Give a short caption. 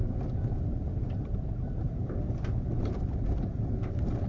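Suzuki Hustler kei car crawling over a rough, stony dirt forest track: a steady low rumble of tyres and running gear, broken by scattered knocks and clunks as stones pass under the wheels.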